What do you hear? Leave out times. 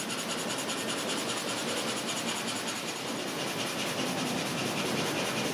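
Machinery of an Esterer frame saw line running in a sawmill.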